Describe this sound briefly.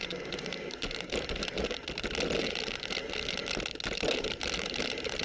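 Mountain bike ridden down a rough dirt trail: the bike and its suspension fork rattle and clatter over roots and rocks, with tyre noise on the dirt.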